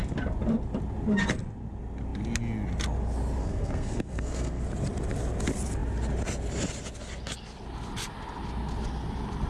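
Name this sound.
trailer door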